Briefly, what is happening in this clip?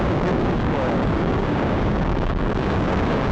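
Strong wind buffeting the microphone of a camera riding high on a parasail: a loud, steady rush with a few short gusts.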